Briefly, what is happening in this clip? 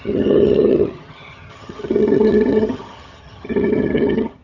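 Golden takin calling.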